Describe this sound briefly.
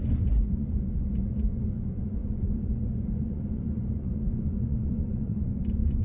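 Steady low rumble of a car driving on a snow-covered road, heard from inside the cabin.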